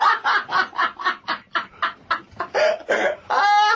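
A man laughing hard in rapid bursts, about four to five a second, rising into one long high-pitched squeal near the end.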